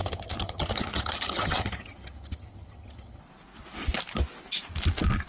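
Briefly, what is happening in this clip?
Plastic packaging bags crinkling and rustling as camera accessories are unwrapped, in irregular bursts.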